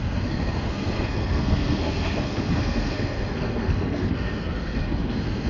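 A train running past close by, a steady, unbroken noise of rail cars and wheels on the track.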